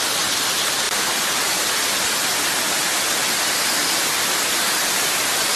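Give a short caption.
Waterfall and mountain stream rushing over rocks.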